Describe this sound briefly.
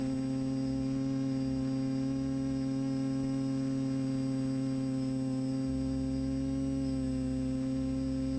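TBS Discovery Pro quadcopter's electric motors and propellers running in flight, heard from on board. It is a loud, steady buzzing whine with a strong low tone and several higher ones.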